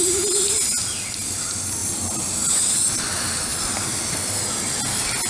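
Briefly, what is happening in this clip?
Garden hose spray nozzle hissing in about six short spurts of spraying water over a steady background hiss.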